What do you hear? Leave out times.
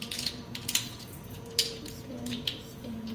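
A ring of measuring spoons clicking and clattering against each other as they are turned over by hand, many small irregular clicks.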